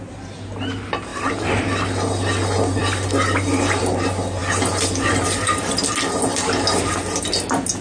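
A little vegetable oil heating in a kadai with a steady sizzling hiss, while a wooden spatula spreads it around the pan with light scrapes and clicks.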